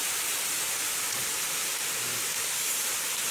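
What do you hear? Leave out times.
Steady rushing of a waterfall, an even noise with no change.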